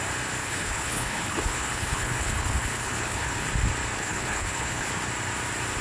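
Steady outdoor background noise: an even hiss over a low rumble, with a couple of brief low bumps about three and a half seconds in.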